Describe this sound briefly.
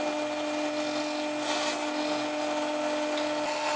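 Woodworking power tools in use. A machine runs with a steady whine and spins down.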